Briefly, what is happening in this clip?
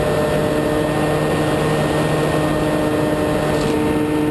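Radio-controlled scale Tiger Moth model's motor and propeller running steadily in flight, heard from on board as a hum over rushing air.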